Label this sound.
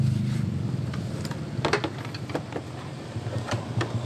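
motorcycle engine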